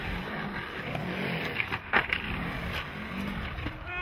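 Skateboard wheels rolling over the concrete of a skatepark bowl, a steady rumble that rises and falls in pitch with the skater's speed. A sharp clack about two seconds in, with a few lighter clicks.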